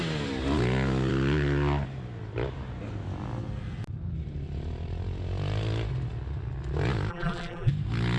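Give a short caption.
Motocross dirt bikes riding the track, engines revving hard and dropping off over and over as they accelerate, shift and jump.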